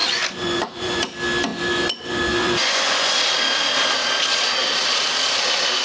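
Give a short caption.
Power tools working timber.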